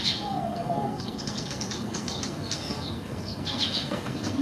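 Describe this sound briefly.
Small birds chirping: a continuous run of short, high chirps.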